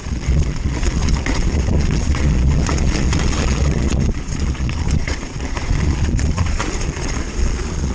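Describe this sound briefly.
Mountain bike tyres rumbling over a loose stony trail at speed, with the bike rattling and clattering over rocks in frequent sharp knocks, and wind buffeting the microphone.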